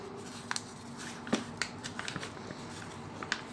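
Plastic pouch of powdered white clay being handled and opened by gloved hands: crinkling and rustling with scattered sharp clicks.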